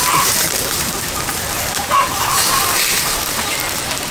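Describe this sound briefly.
Whole ducks grilling over a charcoal fire on a wire grill: fat sizzling and crackling on the coals, flaring up louder a few times. Chickens cluck now and then in the background.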